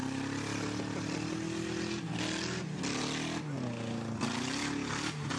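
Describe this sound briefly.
Car engines revving up and down as a Saturn and a Buick sedan ram each other, with crunching hits of metal as they collide.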